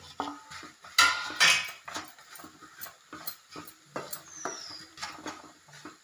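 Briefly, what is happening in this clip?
Wooden spatula stirring a crumbly mix of jaggery and grated coconut in a non-stick pan.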